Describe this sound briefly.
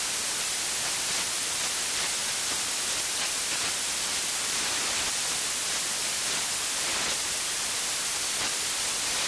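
Loud, steady static hiss like white noise, even across the whole range, with nothing else standing out in it.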